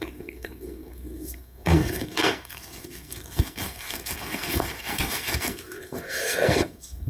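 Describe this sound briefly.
Close-up eating sounds: paper food wrappers crinkling and tearing amid chewing.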